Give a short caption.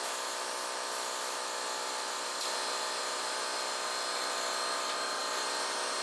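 A steady motor running without a break, a drone with a hiss over it.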